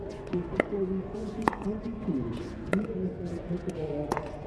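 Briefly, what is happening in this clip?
Pickleball rally.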